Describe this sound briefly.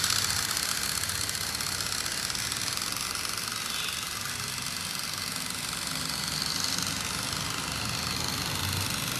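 Radio-controlled 1:18 scale truck chassis driving on a gritty road.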